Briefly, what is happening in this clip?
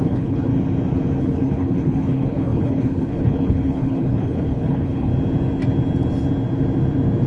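Airliner cabin noise in flight: a steady drone of engines and rushing air with a constant low hum, unchanging in level.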